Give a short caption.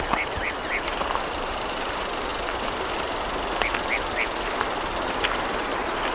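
Strong wind through forest trees, a steady rushing hiss of leaves.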